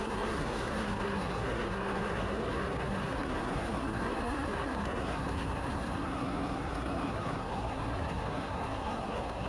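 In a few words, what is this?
truck engine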